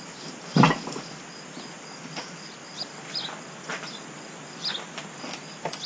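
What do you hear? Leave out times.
Scattered knocks and clicks of hands working with hemp wool insulation in an attic.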